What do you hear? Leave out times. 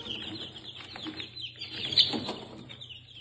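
A crowd of newly hatched chicken chicks peeping without pause, many short, high, falling cheeps overlapping.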